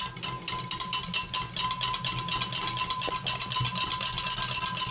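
Wire balloon whisk beating a thin mango-and-yogurt lassi mixture in a glass bowl, its wires clicking against the glass in a fast, even rhythm of about eight strokes a second.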